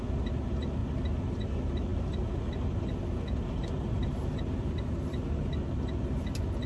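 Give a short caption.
Diesel engine of a Freightliner Cascadia semi-truck running, heard from inside the cab as a steady low rumble.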